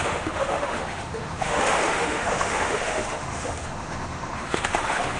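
Water sloshing and splashing as a young Amur tiger wades through a shallow pond, in surges that are loudest about one and a half seconds in.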